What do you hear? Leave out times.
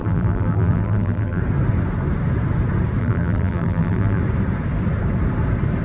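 A car driving at a steady speed: continuous road and engine noise, heaviest in the low range and unchanging throughout.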